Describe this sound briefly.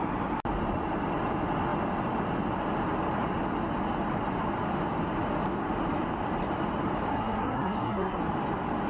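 Steady cabin noise of a Boeing 777 in flight: a constant rush of jet engine and air-conditioning noise.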